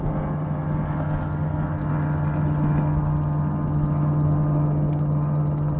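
Electric trolling motor pushing a fishing kayak, a steady, even-pitched hum with no change in speed.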